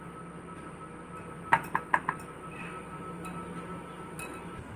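Utensils clinking against a glass mixing bowl as flour is tipped in from a plastic measuring cup: about four quick, ringing clinks about two seconds in, over a low steady hum.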